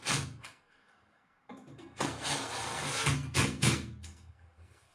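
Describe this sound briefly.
Cordless drill driving screws into an electrical box at the ceiling.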